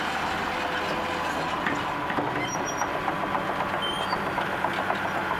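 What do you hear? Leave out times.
Komatsu PC200LC excavator's six-cylinder diesel engine running steadily.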